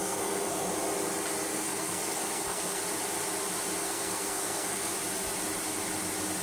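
Sebo Automatic X1 upright vacuum cleaner running steadily on a rug: an even motor hum with a rushing hiss of air.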